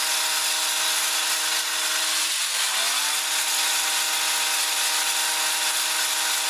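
Two-stroke gas hedge trimmer running at high throttle. Its engine pitch dips briefly about two and a half seconds in, then climbs back up.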